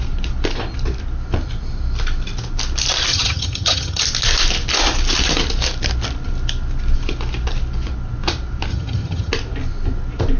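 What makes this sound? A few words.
card pack wrapper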